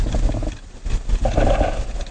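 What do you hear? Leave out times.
Muffled river water heard through a submerged camera.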